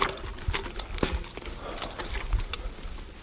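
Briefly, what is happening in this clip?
Mountain bike rattling over rocky, gravelly singletrack: a dense, uneven run of clicks and knocks from the bike and its chain as the tyres go over the stones, over a low rumble.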